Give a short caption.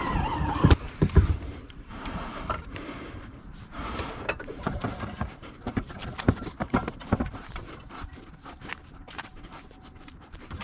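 Hoses being wound by hand onto hose reels.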